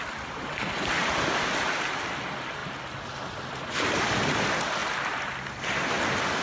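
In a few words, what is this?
lake waves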